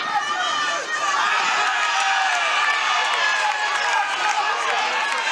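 Football spectators shouting and cheering, many voices at once, rising sharply just after the start and staying loud, as a player breaks through on goal.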